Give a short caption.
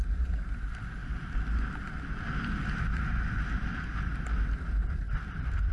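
Wind rushing over an action camera's microphone during a downhill ride on snow, with a steady low rumble and the hiss of the board or skis on the snow.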